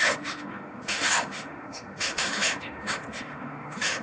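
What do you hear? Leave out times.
Sharpie felt-tip marker writing capital letters on paper: a quiet string of short pen strokes, about seven or eight, each a brief rub of the tip across the page with small pauses between.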